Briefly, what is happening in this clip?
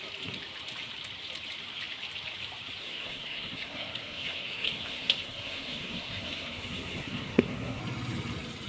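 Steady rain falling, an even hiss dotted with small drop ticks.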